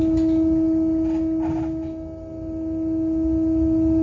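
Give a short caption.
Inside an Ursus T70116 trolleybus.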